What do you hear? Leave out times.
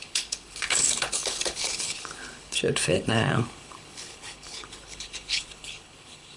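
Paper craft handling: light taps, clicks and rustles of card stock being picked up and set down on a craft mat.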